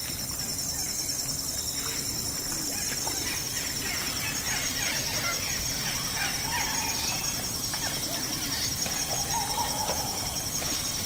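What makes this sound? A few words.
babirusa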